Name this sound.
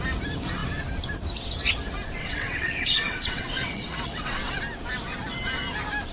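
birds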